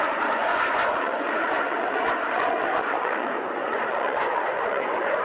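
Hornet fighter jet's twin jet engines during a low display pass: a loud, steady jet noise with a crackle through it.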